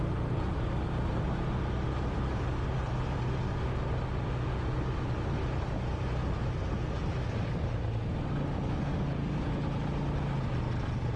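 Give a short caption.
Honda Recon 250 ATV's single-cylinder four-stroke engine running steadily while riding a rough dirt trail, with small changes in pitch a few times as the throttle varies.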